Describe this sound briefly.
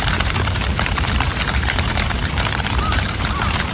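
Steady heavy rain falling, with scattered louder drops ticking close by.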